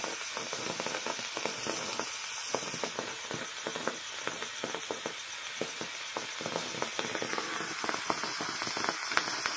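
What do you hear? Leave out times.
Hot charcoal burning fiercely in molten potassium nitrate inside a glass test tube: a steady hissing sizzle, thick with fine crackles. This is the nitrate rapidly oxidising the carbon in a strongly exothermic reaction.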